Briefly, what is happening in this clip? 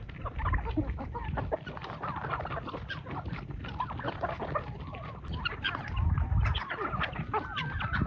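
A large flock of chickens and other poultry clucking and calling over one another.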